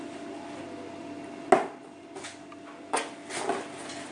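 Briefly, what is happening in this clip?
Puppies playing on a tile floor: scattered short knocks, scrapes and rustles as they tumble over blankets and bump a cardboard box.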